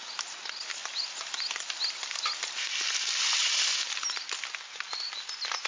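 Steady rain pattering, with a small bird chirping several times in the first half. About three seconds in, a brief hiss as dried scorched rice is poured from a plastic bag into a pan of boiling water on a gas stove.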